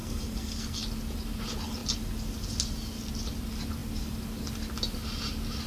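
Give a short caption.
Close-up eating sounds: chewing and lip smacks on a baked chicken wing, with small irregular wet clicks as fingers pull the meat from the bone, over a steady low hum.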